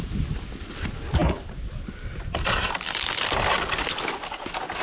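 Rustling and scraping of palm fronds and rope as a climber works in the crown of a coconut palm, with one sharp knock a little under one and a half seconds in and a longer spell of rustling about two and a half seconds in.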